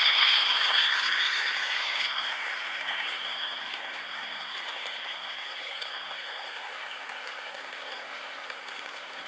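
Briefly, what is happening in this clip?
OO gauge model train running on track.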